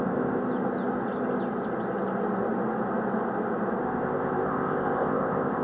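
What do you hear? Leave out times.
A vehicle engine idling steadily.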